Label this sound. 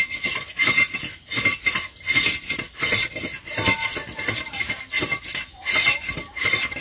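knife scraping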